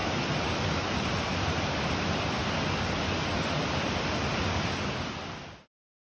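Rushing water of a small cascading stream, a steady loud rush that fades out quickly near the end into dead silence.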